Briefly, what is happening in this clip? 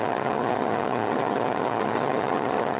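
1955 King 100-inch vertical turret lathe running, its 75 hp AC main drive and table giving a steady hum with a whine.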